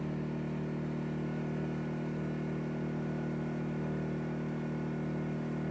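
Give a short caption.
Predator 2000 inverter generator's small single-cylinder four-stroke engine running steadily in eco mode.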